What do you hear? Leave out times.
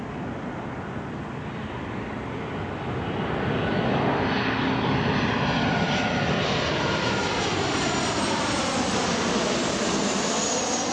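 Boeing 737-800 on final approach flying low overhead: the rush and whine of its two CFM56 turbofan engines swells to full loudness and holds.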